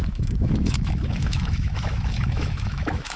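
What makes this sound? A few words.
water splashing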